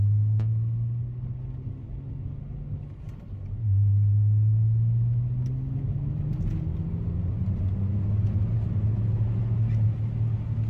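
Saab 2.8-litre turbo V6 engine running under load on a test drive, its note getting louder about three seconds in and then rising slowly as the car gathers speed. It runs with no misfires recorded, on a replacement ignition coil.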